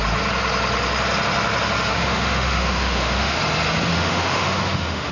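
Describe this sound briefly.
Caterpillar 3116 inline-six diesel engine of a 1997 GMC 8500 dump truck running steadily.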